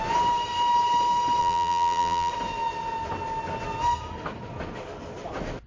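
Narrow-gauge steam locomotive's whistle blowing one long, steady blast, over the rattle of the train's carriages running on the track. The whistle stops about three and a half seconds in, and the wheels keep rattling.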